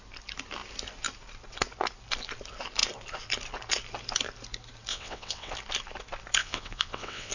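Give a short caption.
Close-up eating sounds of cooked shellfish: irregular crackles and crunches as the shells are cracked and peeled by hand.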